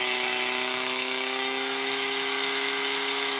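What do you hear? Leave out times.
A portable fire-fighting pump's engine running hard at high revs, driving water through the hoses.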